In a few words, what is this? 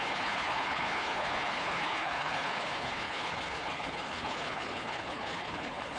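truck engine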